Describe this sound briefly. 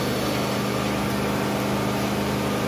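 Steady low mechanical hum from a running machine.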